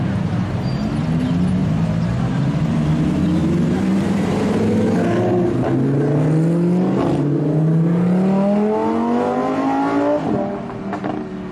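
Lamborghini Aventador's V12 engine accelerating hard past, its pitch climbing through successive gears with a sharp crack at each upshift. After a low rumble at first, the rising engine note breaks off near the end and the sound falls away.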